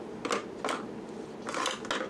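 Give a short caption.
Batteries being loaded into the battery compartment of a Sony Mega Watchman portable TV: irregular plastic clicks and knocks as the cells are pressed in and the set is handled, over a steady low hum.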